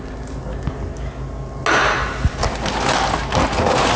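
A sharp knock about two seconds in, as a lamp is set down, then scraping and rustling of a large cardboard box cover being gripped and shifted by gloved hands.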